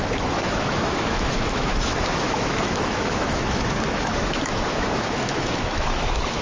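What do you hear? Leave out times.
Small waves washing and trickling against lava rocks at the water's edge, a steady rush.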